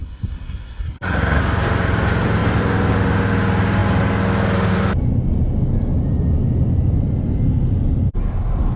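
Pickup truck driving on dirt roads: engine drone and tyre noise, loudest and closest from about a second in to about four and a half seconds in, then quieter as from inside the cab, with abrupt cuts between clips.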